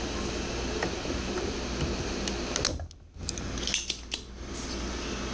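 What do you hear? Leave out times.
Spring-loaded desoldering pump (solder sucker) being cocked and fired to pull molten solder off a capacitor's leads: several sharp clicks and snaps.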